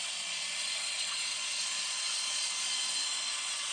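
Actuator arm of an automatic chicken coop door opener running as it opens the door: a steady motor whir with a faint whine that stops abruptly after about four seconds.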